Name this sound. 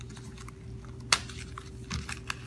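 packaging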